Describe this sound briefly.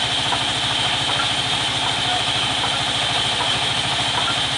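Band sawmill running with a steady hum.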